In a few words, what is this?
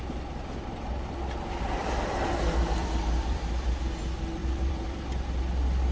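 truck engine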